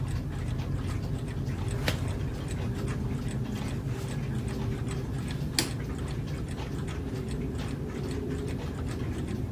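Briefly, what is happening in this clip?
Clocks ticking steadily and faintly, over a low steady hum, with a few sharper single clicks now and then.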